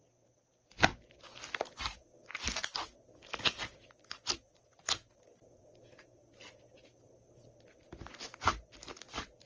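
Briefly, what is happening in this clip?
Hands squishing and stretching glossy slime, making irregular sticky clicks and pops that come in clusters with short pauses between.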